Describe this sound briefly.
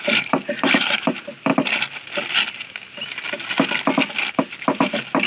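Clear plastic wrapping around a new filter element crinkling and crackling as it is handled and unwrapped, in a run of irregular sharp crackles.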